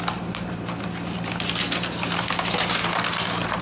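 Tissue paper crinkling and rustling as it is folded back from a box, in quick crackles that come thicker about halfway through.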